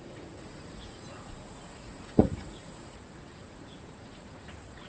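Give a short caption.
Metal serving tongs clinking against ceramic plates.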